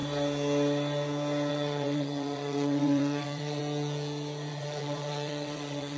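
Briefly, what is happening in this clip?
Corded random orbital sander running steadily against a car's front bumper, sanding the panel smooth ahead of primer and paint. A steady motor hum that swells and dips in loudness as the pad is pressed and moved.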